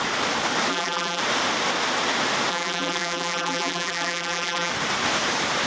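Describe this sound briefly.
Heavy rain pouring steadily, a dense hiss of downpour on the street and roofs.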